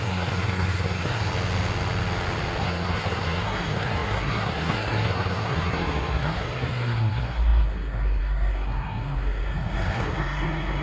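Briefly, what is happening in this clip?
Engine and pusher propeller of a Cygnet light sport amphibian trike in low flight, running steadily.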